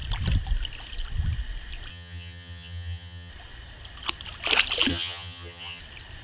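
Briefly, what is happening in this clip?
A hooked carp splashing and swirling at the surface as it is played in to the bank and drawn into a landing net.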